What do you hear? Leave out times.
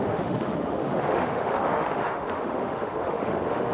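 Wind rushing over the camera microphone of a skydiver flying under an open parachute canopy.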